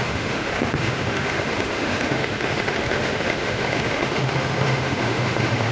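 Steady rain falling on a wet street and pavement, an even hiss throughout, with a brief sharp double knock about half a second in.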